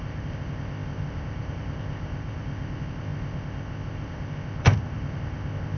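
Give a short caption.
A steady low hum, broken by two sharp clicks.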